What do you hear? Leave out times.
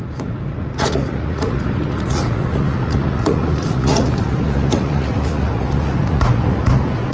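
Hammer blows on a steel nail puller dug into a freshly sawn pine board to work out something stuck in the wood. A few single strikes come first.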